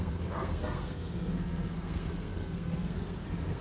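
A steady low hum with an even hiss behind it, and a few faint soft taps.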